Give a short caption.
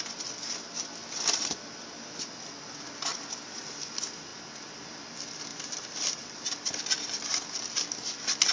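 A hamster scrabbling through styrofoam packing and cardboard inside a box.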